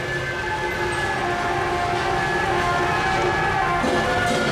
Cianjhen, Kaohsiung - in front of Temple square
17 March, 16:46